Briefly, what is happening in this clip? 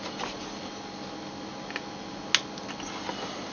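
A few small sharp plastic clicks and taps as fingers work at the snap lid of a small hard plastic parts box.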